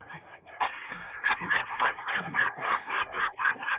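A man laughing in fast, rhythmic bursts, about five laughs a second, starting about a second in.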